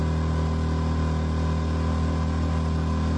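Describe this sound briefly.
Hangkai 6.5 hp four-stroke outboard running steadily under way, heard from aboard close to the motor.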